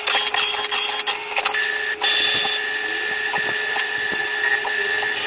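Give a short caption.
HP DeskJet 3070A inkjet printer running a printhead cleaning cycle: its motors whine in short runs at changing pitches, with many clicks and ticks from the carriage and paper mechanism.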